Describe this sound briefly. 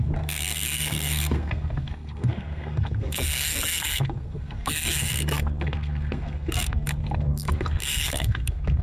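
Jet ski engine idling with a steady low hum, under repeated short hissing bursts of water splashing against the hull.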